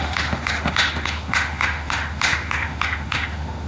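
Running footsteps of a runner in running shoes on asphalt, about three strides a second, passing close and fading away near the end.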